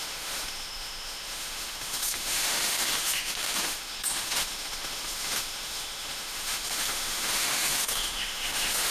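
Leaves and stems rustling and swishing in jungle undergrowth as they are pushed aside and handled, in several short bursts, with one sharp click about three and a half seconds in. A faint steady high insect hum runs underneath.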